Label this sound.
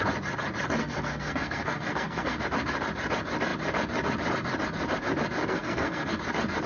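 hand sanding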